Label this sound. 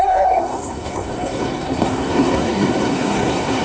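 train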